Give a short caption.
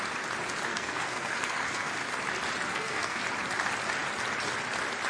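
Audience applauding.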